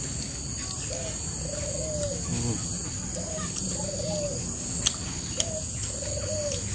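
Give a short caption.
A bird calling over and over.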